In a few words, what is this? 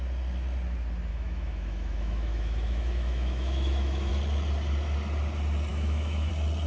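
truck horn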